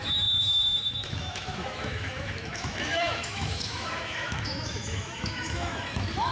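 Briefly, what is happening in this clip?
Basketball game in an echoing gym: voices of players and onlookers, ball bounces and shoe noise on the hardwood.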